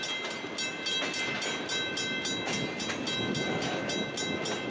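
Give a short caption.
Freight train of empty centerbeam flatcars and boxcars rolling past: a steady rumble and rattle of wheels and car bodies, with occasional louder clanks over the rail joints. The grade crossing's warning bell rings steadily over it.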